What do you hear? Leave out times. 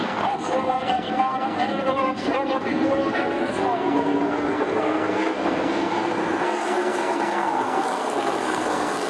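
A pack of late model stock cars racing on a short oval, their V8 engines revving hard, the many engine notes rising and falling in pitch as the field goes round.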